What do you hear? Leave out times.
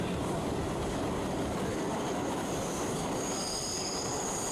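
Interior of a 1985 R62A subway car running through a tunnel: a steady, loud rumble of wheels on rail.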